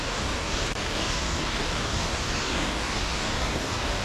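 Niagara's American Falls heard from close below at the base: a loud, steady rush of falling water with a deep low rumble and no let-up.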